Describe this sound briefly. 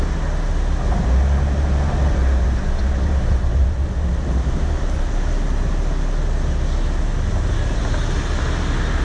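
Car pulling away from a stop and driving along a city street: a steady low rumble of engine and road with some wind noise.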